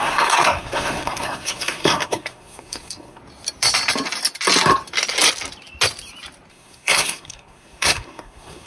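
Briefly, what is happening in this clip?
Irregular clicks, knocks and rustling.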